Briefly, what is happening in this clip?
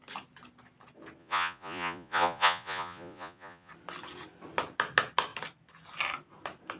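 Metal spoon stirring a thick mix of shaving foam and glue in a ceramic bowl: irregular wet scraping strokes with the spoon knocking and scraping against the bowl, pausing briefly now and then.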